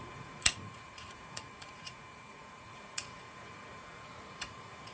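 Small, sharp clicks of metal tweezers and tiny parts against an opened iPhone 7's frame: about six irregular ticks, the loudest about two-thirds of a second in. A faint steady high hum sits underneath.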